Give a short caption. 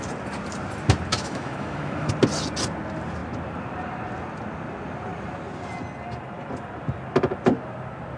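Payphone in a red telephone box being handled.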